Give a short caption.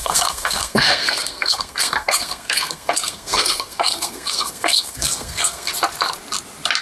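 Ratchet handle and socket clicking and rattling in quick irregular runs as the tractor's radius-arm bolts are wound out.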